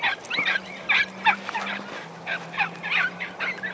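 Hunting dog yelping in a rapid string of short, high-pitched cries, about three a second, as it chases a rabbit into brambles.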